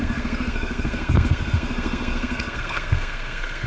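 Dirt bike engine idling with an even, fast low pulse, with a few knocks over it; the sound cuts off suddenly near the end.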